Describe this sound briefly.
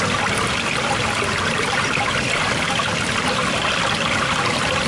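Steady trickling, running water, even and unbroken throughout.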